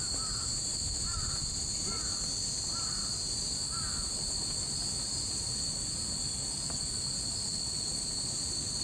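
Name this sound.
cicada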